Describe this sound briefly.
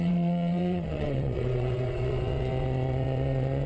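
Mazda RX-7's two-rotor rotary engine heard from inside the cabin at hard throttle.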